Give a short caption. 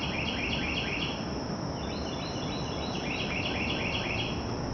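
Woodland morning ambience.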